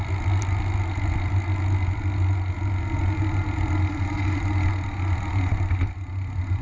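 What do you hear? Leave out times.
Steady low rumble of wind on the microphone and a knobby mountain-bike tyre rolling on pavement, from a handlebar-mounted camera while riding.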